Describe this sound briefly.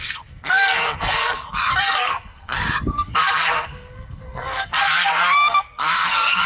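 A flock of domestic geese honking, many calls overlapping.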